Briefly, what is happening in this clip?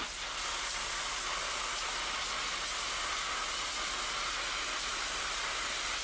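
High-pressure water jet from a handheld pressure washer lance blasting a weathered wooden table top clean: a loud steady hiss of spray.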